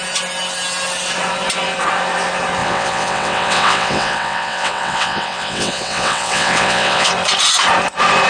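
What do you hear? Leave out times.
Metal parts and hand tools clicking, rubbing and scraping as a small grain thresher is assembled by hand, over a steady hum.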